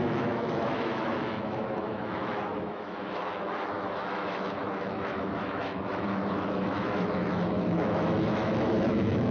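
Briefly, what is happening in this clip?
F-14 Tomcat fighter jet engines running loud through a demonstration pass, the pitch of the sound sweeping as the jet moves past.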